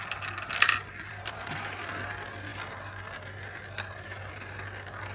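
Glass marbles rolling round the clear plastic funnel bowls of a marble run, a steady rolling rattle. One sharp clack comes a little under a second in and a fainter one near four seconds, as marbles strike the plastic.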